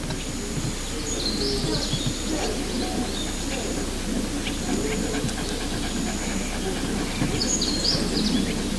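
Shiba Inu panting softly, with short quick breaths. A few faint high chirps come about two seconds in and again around eight seconds in.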